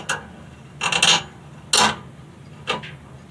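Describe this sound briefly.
Ratchet gear of a homemade vertical centrifugal casting machine clicking past its spring-loaded pawl as the spring shaft is turned by hand. There are about six sharp metallic clicks at uneven intervals.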